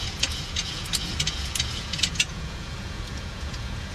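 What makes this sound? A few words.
cockpit switch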